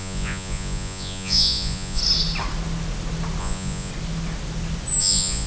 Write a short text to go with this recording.
There was a huge barn on the campsite where we were staying, and it was full of birds including swallows and swifts and blackbirds and wood pigeons (I think). The big resonant barn amplified their songs in such a lovely way that I wanted to document it. EDIROL R-09 left on top of an old boiler for 35 minutes - this is an excerpt of a much longer recording.